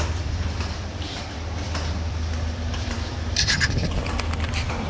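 Rubbing and scratching handling noise on a handheld camera's microphone during walking, over a steady low hum, with a brief brighter rustle about two-thirds of the way in.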